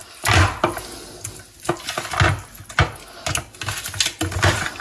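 Hands working oiled octopus tentacles around in a metal roasting pan: irregular wet slaps and knocks against the pan, the loudest about half a second in.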